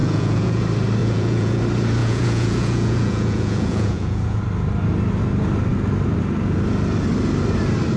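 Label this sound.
ATV engine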